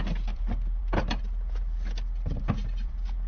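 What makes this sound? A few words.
hand tools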